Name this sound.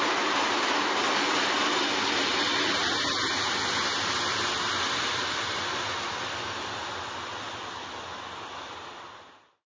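freight train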